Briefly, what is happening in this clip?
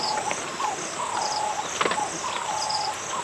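Savanna ambience of insects and birds.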